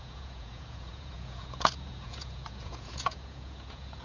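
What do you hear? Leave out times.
Wooden cutting boards and a wooden knife box being handled and set down: scattered light knocks and taps, the cutting boards being of cherry wood.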